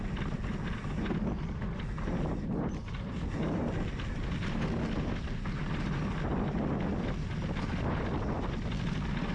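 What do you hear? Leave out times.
Mountain bike running fast down a dirt singletrack: wind buffeting the microphone over a steady low rumble of tyres on dirt, with scattered brief knocks and rattles from bumps in the trail.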